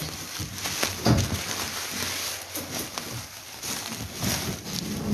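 Irregular rustling and scraping in dry leaves with occasional knocks, as crested porcupines shuffle about and their wire-mesh cages are shaken and tipped to get them out.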